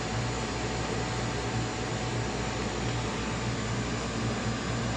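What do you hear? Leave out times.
Freezer's outdoor condensing unit running steadily, a compressor hum with condenser-fan air noise, during pump-down with the liquid solenoid closed and the suction pressure falling.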